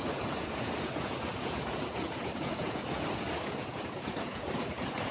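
Mountain stream rushing over rocks, a steady, even rush of water.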